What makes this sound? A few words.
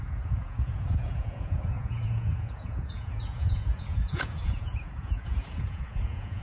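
golf club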